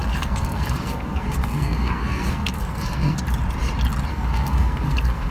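A person chewing a mouthful of slider burger with faint wet mouth sounds, over a low steady hum.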